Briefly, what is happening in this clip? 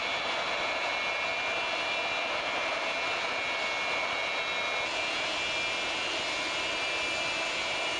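Jet engines of a large high-wing transport aircraft running as it taxis, a steady whine with several high tones over a hiss.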